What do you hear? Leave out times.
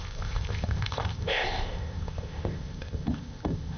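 Muskie thrashing in a landing net at a boat's side: water sloshing and small splashes, with a low steady hum underneath.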